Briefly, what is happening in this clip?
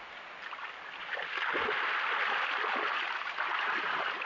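Black bears wading and splashing in a shallow pool.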